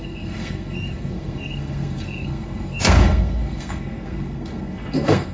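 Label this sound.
car warning chime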